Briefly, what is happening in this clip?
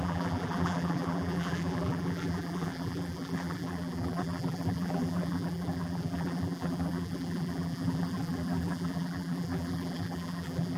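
Steady low rumble of a train, with faint scattered clicks.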